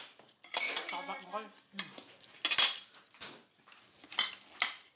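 Metal forks and a spoon clinking and scraping against plates, an irregular run of short sharp clinks.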